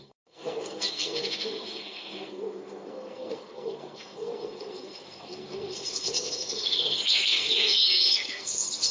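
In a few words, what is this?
birds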